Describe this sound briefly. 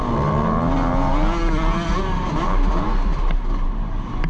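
Dirt bike engine on a motocross track, revving up and dropping back over and over as the rider accelerates, shifts and backs off through the turns. A steady low rumble of wind on the helmet-mounted microphone runs underneath.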